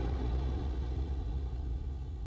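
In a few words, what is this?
rumble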